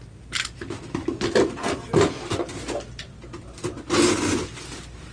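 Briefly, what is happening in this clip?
Cardboard box and packaging being handled: scattered rustles, scrapes and taps.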